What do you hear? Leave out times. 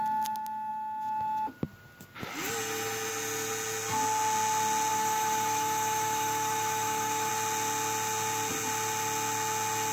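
Computerized key-cutting machine.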